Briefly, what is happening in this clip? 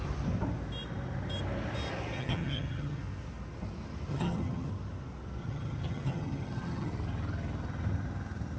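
Heavy diesel engines of a tipper truck and a Tata Hitachi excavator running steadily, with a few sharp knocks.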